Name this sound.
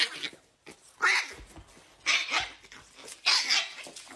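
dog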